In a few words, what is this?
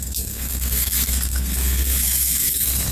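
cleaver chopping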